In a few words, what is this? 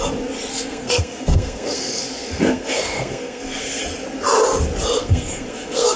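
breathing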